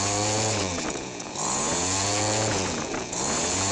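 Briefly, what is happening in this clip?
Weedeater Featherlite 15cc two-stroke engine, converted for a model airplane with a propeller and a gutted muffler with a welded pipe, idling.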